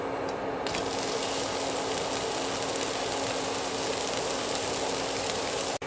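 Thin pancake sizzling in a hot frying pan after being flipped onto its uncooked side. The sizzle starts suddenly about half a second in, over the steady hum of the induction cooker's fan, and cuts off abruptly near the end.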